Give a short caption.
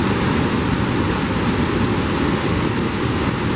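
River waterfall.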